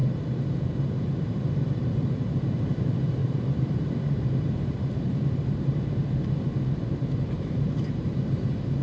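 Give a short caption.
Steady cabin noise of a Boeing 737-900 heard from a seat over the wing on approach: its CFM56-7B turbofan engines and the airflow over the fuselage make a constant deep rumble, with faint steady tones above it.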